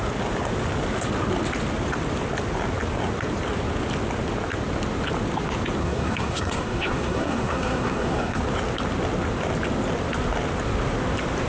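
A person biting and chewing food: irregular crisp clicks and crunches, about two or three a second.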